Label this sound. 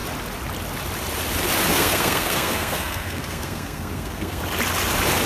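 waves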